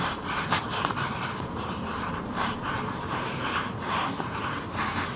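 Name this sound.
yarn on cardboard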